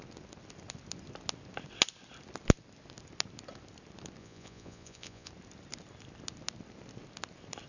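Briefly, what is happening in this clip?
Campfire crackling with irregular sharp pops, along with a knife cutting raw beef into cubes on a wooden cutting board, the blade tapping the board now and then.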